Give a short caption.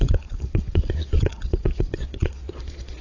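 Close-up ASMR whispering and mouth sounds into a 3Dio binaural microphone, with hand movements past its ears.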